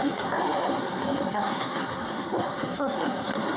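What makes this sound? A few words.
puppy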